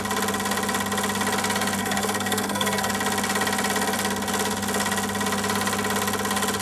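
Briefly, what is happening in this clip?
A steady motor-like hum over a hiss, holding one constant pitch throughout without any change or break.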